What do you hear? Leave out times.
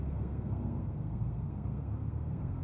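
Street traffic noise: a steady low rumble of cars and other vehicles moving on the road alongside.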